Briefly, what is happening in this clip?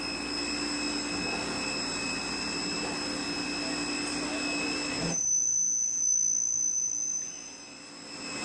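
Steady hum and whine of an automated beam sawing and drilling line running, with several high tones held throughout.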